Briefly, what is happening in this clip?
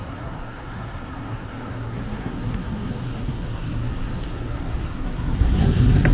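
Cars driving past on a town street.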